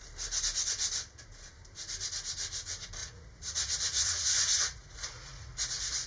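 Cut end of a small spruce strip being rubbed on medium-grit sandpaper: quick back-and-forth sanding strokes, several a second, in four short runs with brief pauses between them, smoothing the sawn end.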